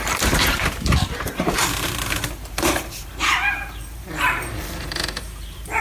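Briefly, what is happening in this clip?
Handling noises.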